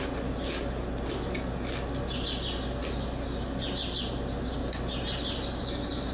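Popcorn being chewed with the mouth closed: faint, irregular crunches over a low steady hum.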